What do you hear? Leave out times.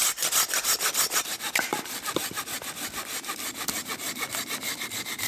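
Hand pruning saw cutting through a birch branch in quick, steady back-and-forth strokes.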